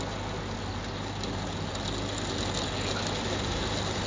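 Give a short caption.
Hail falling, a dense, steady stream of small hard ticks.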